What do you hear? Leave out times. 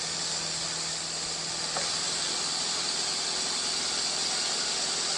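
Large sawmill saw cutting through a log amid running mill machinery: a steady high-pitched whine and hiss over a constant mechanical hum, stepping a little louder or quieter a few times.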